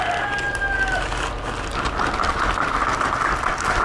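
A clear plastic bag crinkling and rustling as jigsaw puzzle pieces are handled, starting about one and a half seconds in. Before it, a single long, steady high call is held for over a second.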